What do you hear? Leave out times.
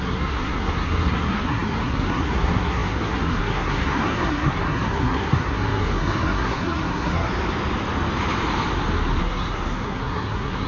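Road traffic: cars and double-decker buses passing, a steady mix of engine and tyre noise.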